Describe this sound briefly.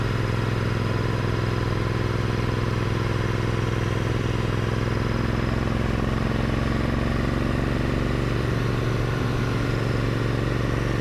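Royal Enfield Interceptor 650's parallel-twin engine running steadily under load through aftermarket AEW mufflers, pulling smoothly with no coughing or stumbling, its fuelling richened by a BoosterPlug.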